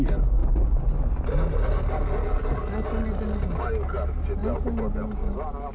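Car interior: a steady low engine and road rumble as the car rolls slowly over an unpaved lot, with quiet voices in the cabin.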